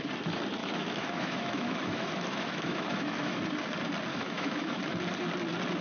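Rain falling on a car's windshield and body, heard from inside the car as a steady dense patter, over the low steady sound of the car's engine.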